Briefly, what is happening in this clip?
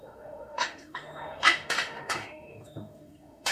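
Steel puttu tube clinking and knocking against a stainless steel plate as the freshly steamed puttu is taken off the steamer and pushed out of the tube.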